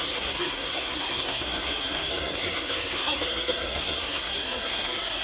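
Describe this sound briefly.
Intermodal freight train rolling past, a steady, unbroken noise of steel wheels running on the rails as trailer-carrying flatcars go by.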